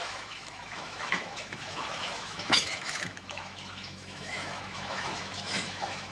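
Water splashing and dripping from a broken water pipe where a tap has snapped off. A few light clicks and one sharper click about three seconds in.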